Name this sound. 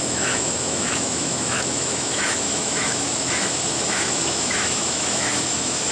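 dog brush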